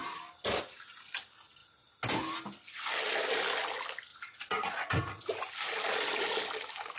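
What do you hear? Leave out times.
Shredded cabbage being scooped out of water in a stainless steel bowl with a wire spider strainer: water splashes and drips off the leaves in repeated spells, with sharp clinks of the metal strainer against the bowl and colander.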